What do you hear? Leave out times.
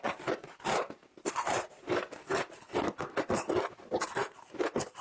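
Close-up chewing of matcha-powdered shaved-ice chunks.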